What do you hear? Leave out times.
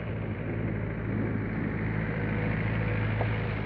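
Auto-rickshaw running along a road, heard from on board.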